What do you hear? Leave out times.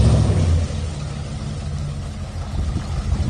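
Ford F-150 pickup's engine running low as the truck creeps through a muddy puddle, its tyres sloshing through the water.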